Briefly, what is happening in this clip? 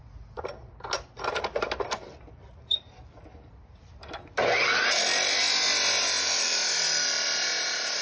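A few knocks and clatters.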